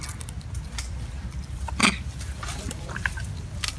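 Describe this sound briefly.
Long-tailed macaque biting and chewing a green plant stalk.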